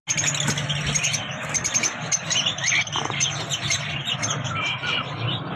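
A flock of caged lovebirds chirping and chattering, with many short, sharp calls overlapping rapidly.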